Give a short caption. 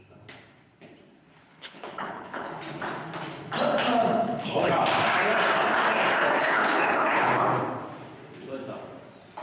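Two table tennis rallies.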